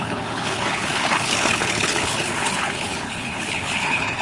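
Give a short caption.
Mountain bikes riding past on a dirt trail: a steady noise of tyres on the dirt, with a few faint clicks.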